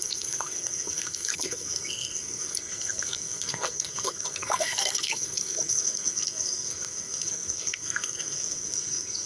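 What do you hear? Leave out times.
Hands sloshing and splashing river water while a caught fish is rinsed and cleaned in the shallows.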